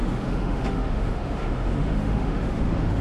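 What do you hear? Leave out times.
Car interior noise while driving on a wet road: steady engine and tyre rumble under a hiss from the air-conditioning fan.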